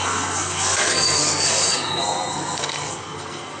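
Elevator car doors sliding open on arrival at a floor. The car's steady hum runs under it, a rush of door movement starts about a second in with a thin high whine for about a second and a half, and a couple of clicks come near the end.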